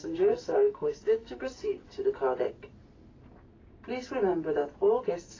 Asker, Norwegen - Ferry to Oslo - announcement on board
On the ferry from Kiel to Oslo. The sound of the arrival announcement on board in german and english language.
international sound scapes - topographic field recordings and social ambiences